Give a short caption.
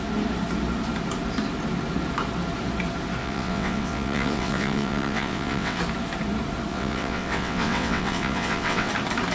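Sewing machine running in stitching runs.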